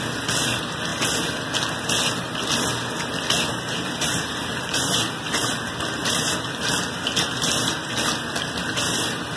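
Water running from a bathroom sink faucet over hands being rinsed in the basin, splashing unevenly as the hands move under the stream.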